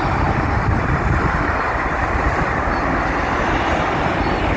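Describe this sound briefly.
Steady road traffic noise, an even low rumble from a highway.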